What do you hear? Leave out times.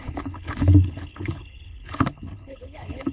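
Blue plastic tub and bucket knocked and handled on a muddy bank, with water sloshing inside and several dull thumps.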